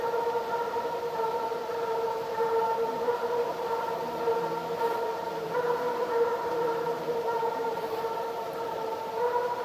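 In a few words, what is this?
whine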